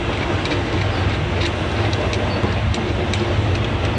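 Scattered light clicks and taps of a cable's ring terminal being fitted by hand onto a battery terminal, over a steady low background hum.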